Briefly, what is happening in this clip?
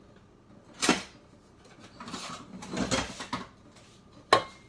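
Metal cutlery and dishes clattering and clinking in several bursts, as someone rummages for a utensil.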